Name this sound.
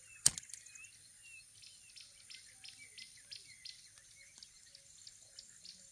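birds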